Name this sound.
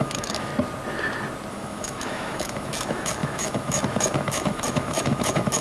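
ratchet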